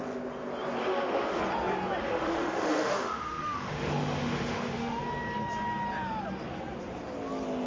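Several V8 stock-car engines running at racing speed, with a swell of noise about three seconds in as the field passes.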